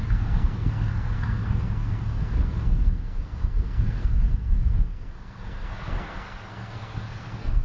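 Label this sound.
wind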